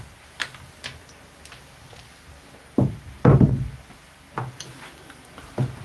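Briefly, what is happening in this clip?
Scattered sharp knocks and clacks of handling at a craps table: chips being set down and the wooden stick working the layout and rail. About nine separate knocks.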